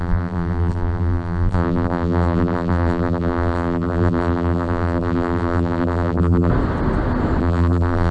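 Steady road and engine noise of a car driving on the freeway, heard from inside the cabin. A brief click and dropout about a second in, after which the road noise is a little louder.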